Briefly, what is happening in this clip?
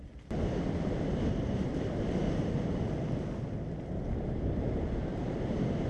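Heavy wind buffeting on an action camera's microphone during a fast mountain-bike descent.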